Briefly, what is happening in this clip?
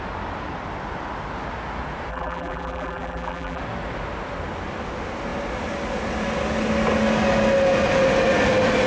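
ÖBB Nightjet train hauled by a red ÖBB electric locomotive passing on the tracks.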